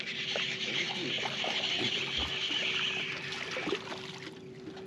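Water splashing and trickling, dying away about four seconds in, over a faint steady hum.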